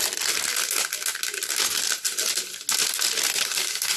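Crinkling and rustling from craft materials being handled, a dense run of small irregular crackles.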